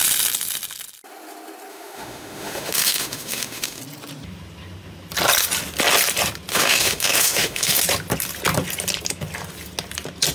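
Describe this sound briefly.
Hands pressing, squeezing and stretching slime: long runs of small crackling pops and clicks.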